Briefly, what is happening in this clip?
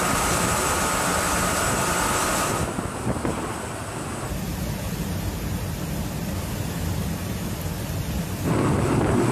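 Steady rumbling noise of wind and engines from raw footage at sea, its character shifting abruptly at each cut.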